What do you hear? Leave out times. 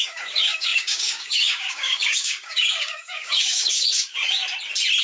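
A flock of budgerigars chattering, warbling and squawking, dense and unbroken, with short sharp clicks and wing flaps now and then.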